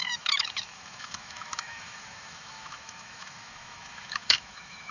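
Packaging crinkling and rustling as a bike's handlebars are unwrapped, with scattered clicks and one sharp snap about four and a half seconds in.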